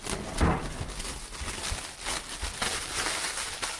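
Plastic shrink-wrap crinkling and crackling as it is peeled off a cardboard box and crumpled up, with a single thump about half a second in.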